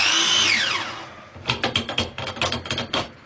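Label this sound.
power drill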